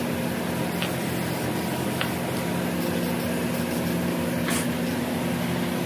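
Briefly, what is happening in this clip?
Steady hum of a machine shop's fans.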